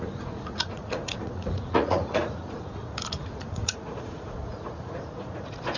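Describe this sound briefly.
Lug nuts being threaded on and snugged down with a hand lug wrench on an alloy wheel: irregular metal clicks and clinks.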